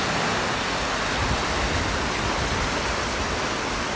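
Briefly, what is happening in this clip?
Small sea waves breaking and washing on the shore: a steady rushing surf hiss that grows louder a few times.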